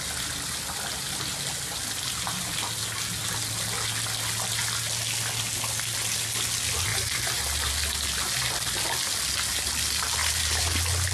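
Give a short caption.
Steady rain with water spilling from an overflowing rain gutter, pattering and splashing in many small drops onto a puddle and wet ground.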